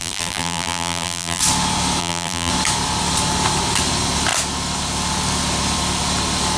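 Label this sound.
air rifle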